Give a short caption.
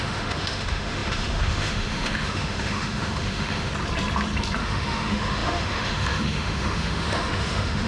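Steady running water from the koi pond over a low hum, with a few light clicks of the plastic aerator filter housing being handled.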